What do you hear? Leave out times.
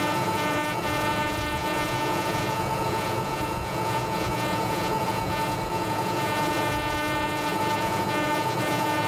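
Steady drone of a warship's deck machinery and ventilation, unchanging in pitch.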